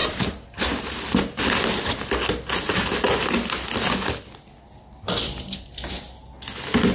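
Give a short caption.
Plastic wrap and bubble wrap crinkling and tearing in irregular bursts, with cardboard rustling, as a parcel is cut open with a box cutter and unwrapped by hand.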